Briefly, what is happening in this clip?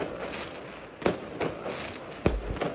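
Aerial fireworks salute.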